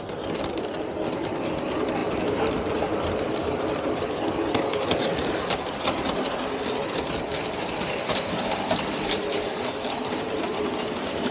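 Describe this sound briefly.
Bachmann G-scale model trains running on a garden railway: a steady rumble of metal wheels on the track with the hum of the locomotive motors.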